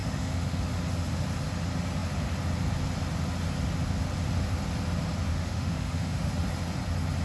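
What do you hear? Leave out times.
Case IH 2388 combine's diesel engine and threshing machinery running steadily as it harvests corn.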